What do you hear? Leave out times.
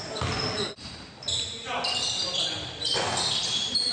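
Basketball game in a gym: the ball bouncing on the hardwood floor, short high sneaker squeaks, and indistinct players' voices, all echoing in the large hall.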